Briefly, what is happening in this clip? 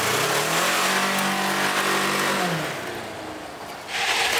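Polaris Ranger XP side-by-side on Tweel airless tyres driving off: its engine rises in pitch as it speeds up, holds steady.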